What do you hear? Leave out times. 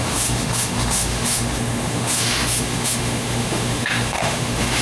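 Case lube being misted from a pump spray bottle over rows of brass .223 rifle cases.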